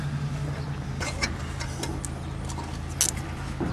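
Light clicks and rustles of hands working wiring harness and plastic cable ties in a car's engine bay, over a steady low hum.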